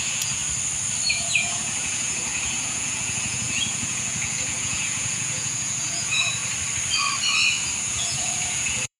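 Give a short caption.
Birds calling outdoors: scattered chirps and short low calls over a steady high-pitched whine.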